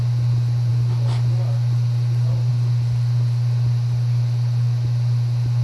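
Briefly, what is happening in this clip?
A steady low hum.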